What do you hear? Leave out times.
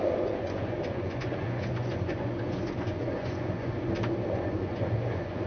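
Steady running noise inside a compartment of a type 136A passenger coach at speed.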